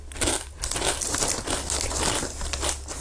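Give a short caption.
Chewing potato chips: close, irregular crisp crunches. A plastic chip bag crinkles as a hand reaches into it.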